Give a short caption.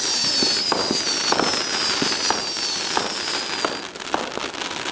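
Aerial fireworks going off.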